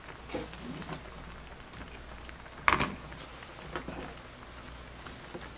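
A few light clicks and taps of small objects being handled at a table, the loudest about three seconds in, over a low steady hum.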